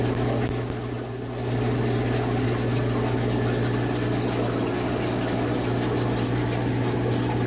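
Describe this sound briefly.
Aquarium pump running with a steady hum over a constant wash of moving water.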